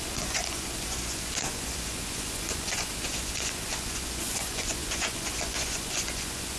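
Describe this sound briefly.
A tarot deck being hand-shuffled.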